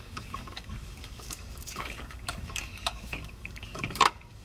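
Light plastic clicks and rustling as a bundle of spark plug ignition wires is pulled up out of the engine bay, with a sharper click about four seconds in.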